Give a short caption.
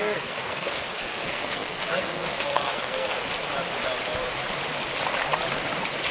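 Shallow rocky creek flowing, a steady rush of water, with faint voices in the distance at times.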